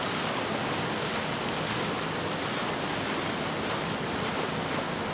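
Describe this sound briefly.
Steady wind rushing over the microphone and the wash of open water, with a faint low engine hum from a passing motor boat underneath.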